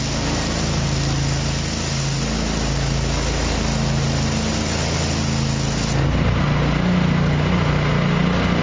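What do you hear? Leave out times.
Gas pressure washer engine running steadily while a rotary surface cleaner sprays across concrete with a loud hiss.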